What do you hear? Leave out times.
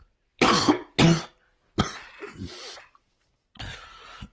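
A man coughing hard.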